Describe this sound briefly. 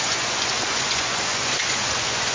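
Hands deboning boiled chicken feet by hand: sparse small clicks and snaps.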